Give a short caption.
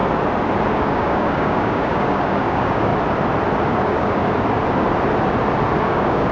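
Muddy storm floodwater rushing and churning over boulders in a flooded creek, a loud, steady, unbroken rush.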